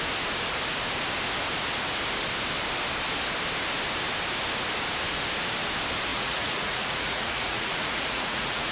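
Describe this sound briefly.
Loud, steady hiss of static from an analog FPV video receiver with no signal from the drone.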